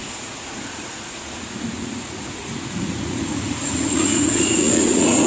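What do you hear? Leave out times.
Motorcycle and scooter traffic passing on a busy road.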